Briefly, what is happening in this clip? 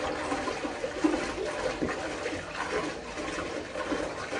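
Toilet flushing.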